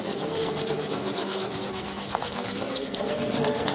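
Coloured pencil rubbed rapidly back and forth over a notebook page laid on a leaf, a faint, rhythmic scratching as a leaf rubbing is shaded in.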